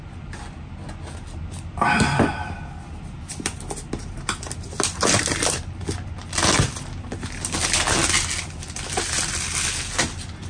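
A small camera retail box being opened by hand, with plastic wrap crinkling and tearing and the packaging rustling. It starts about two seconds in, carries on in irregular bursts with scattered clicks, and the loudest, sharpest click comes about six and a half seconds in.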